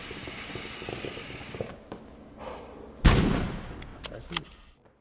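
A soft hiss, then about three seconds in a single sudden loud bang that dies away over about a second and a half, with a couple of sharp clicks near the end, before the sound cuts off.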